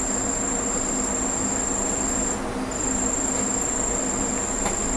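A steady, high-pitched trill-like whine that drops out briefly about two and a half seconds in, over a faint low hum.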